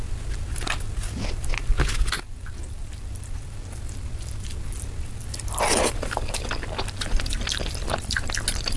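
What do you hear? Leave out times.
Close-up eating sounds sped up to double speed: rapid wet chewing and biting with some crunches, and fingers scraping and mixing rice on a plate, over a steady low hum.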